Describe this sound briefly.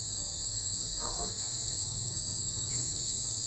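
Crickets trilling in a steady high continuous drone.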